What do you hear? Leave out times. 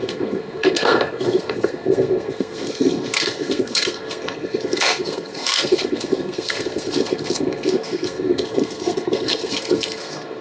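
Plastic packaging crinkled and handled while a phone charger is unwrapped: irregular sharp crackles and clicks.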